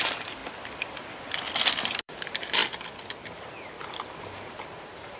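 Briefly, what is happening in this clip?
Lotus leaves rustling and crackling as hands press and arrange them inside a glazed clay jar.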